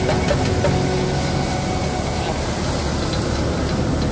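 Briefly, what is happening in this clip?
Paddy thresher running steadily, driven by a John Deere 5055E tractor's diesel engine, with a continuous machine drone as rice sheaves are fed in and threshed.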